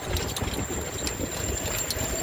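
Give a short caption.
Rumble of a moving open tourist carriage ride.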